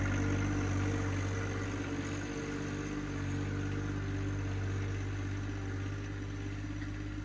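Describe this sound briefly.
John Deere 2025R compact tractor's three-cylinder diesel engine running steadily while the tractor is driven with its front-loader log grapple.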